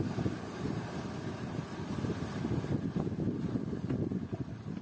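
Wind rumbling steadily on the microphone aboard a small open boat at sea, with water washing against the hull.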